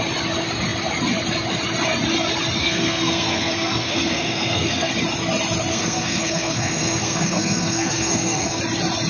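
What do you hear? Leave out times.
Belt conveyors carrying wood chips running: a steady machinery hum with an even hiss, unchanging throughout.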